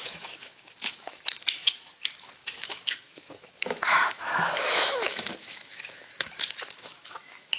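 Close-miked eating: wet chewing, smacking and biting as meat is torn from a cooked goat's head by hand and mouth, in many small clicks and crackles, with a longer, louder wet noise about halfway through.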